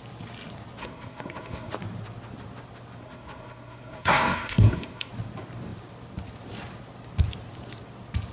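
A Vizsla scrambling about at a kitchen counter: faint scratches and taps, a scuffling clatter ending in a heavy thump about four and a half seconds in, then two sharp knocks near the end.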